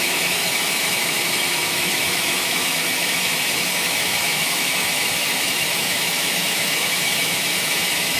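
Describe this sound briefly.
Band sawmill blade cutting lengthwise through a waru (sea hibiscus) log: a steady, high-pitched rasp of the blade in the wood, with the mill running under load, unbroken throughout.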